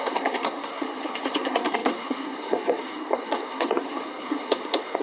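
Scissors cutting through fabric: a series of irregular sharp snips.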